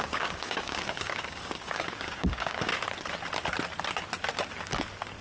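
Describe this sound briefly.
Rain tapping irregularly on a tent's fabric, with the nylon of the tent's mesh door rustling as it is handled. A few sharper knocks stand out.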